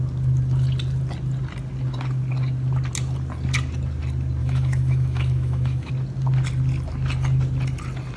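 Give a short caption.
Close-up mouth sounds of someone eating sauced seafood such as shrimp: chewing, wet smacks and short sharp clicks.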